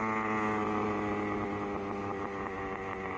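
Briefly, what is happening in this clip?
Small engine running at a steady pitch.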